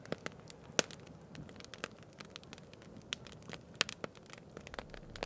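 Wood fire crackling in a steel fire ring: faint crackling with irregular sharp pops scattered through it.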